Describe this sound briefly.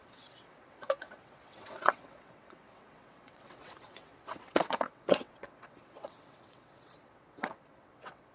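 Dry firewood being broken and chopped.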